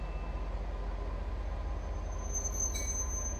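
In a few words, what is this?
diesel locomotive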